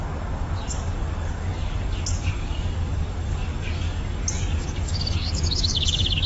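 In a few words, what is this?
birds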